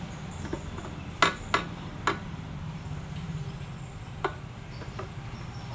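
A handful of sharp metallic clicks and knocks, irregularly spaced, as metal parts of a scooter's CVT transmission case are handled and shifted by hand. The two loudest come close together about a second in.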